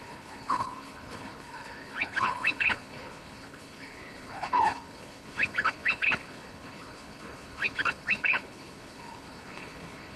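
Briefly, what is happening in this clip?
Bulbul singing.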